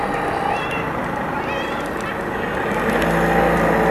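A large outdoor bonfire burning, a steady rushing noise with occasional sharp crackles. About three seconds in a vehicle engine's low hum comes in and grows louder.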